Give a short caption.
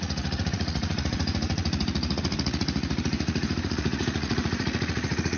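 Yamaha Byson (FZ16) single-cylinder engine breathing through a Nimota CK9 aftermarket muffler.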